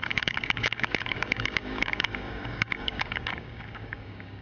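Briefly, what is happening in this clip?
Can-Am quad's V-twin engine pulling along a dirt trail, its pitch rising and falling with the throttle under heavy wind noise on the helmet camera.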